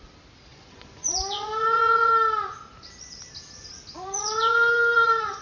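Temminck's tragopan giving two long, bleating calls, each about a second and a half, with a pause of a second or so between them.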